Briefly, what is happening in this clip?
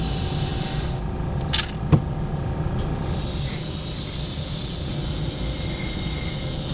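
Gravity-feed airbrush spraying paint with a steady hiss. The hiss cuts out briefly a few times as the trigger is let off, over a lower steady hum.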